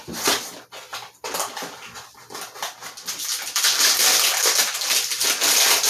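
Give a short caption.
A cardboard cookie box being opened with a few scattered knocks and taps.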